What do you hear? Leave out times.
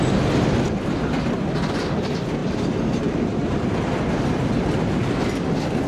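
Diesel locomotives of a freight train running as they pass close by.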